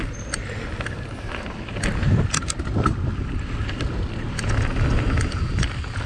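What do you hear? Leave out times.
Mountain bike riding a bumpy dirt trail: a steady low rumble of wind and rolling tyres, with frequent short clicks and rattles from the bike over the bumps.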